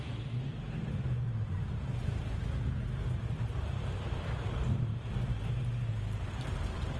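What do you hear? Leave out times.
Classic sports car engines running and revving as the cars drive off and pull in, the pitch rising and falling several times.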